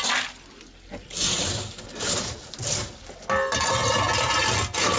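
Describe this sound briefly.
Wet sapphire-wash gravel scraped and scooped by hand and with a scraper off a round wire-mesh sieve: stones rattle and clink against the mesh and metal rim in irregular bursts.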